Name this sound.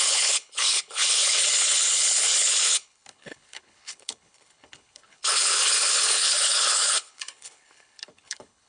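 air blow gun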